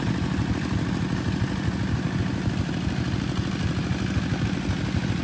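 Two-wheel walk-behind tractor's small engine running steadily while it ploughs a flooded rice paddy.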